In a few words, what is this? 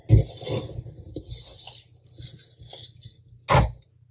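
ice cream scoop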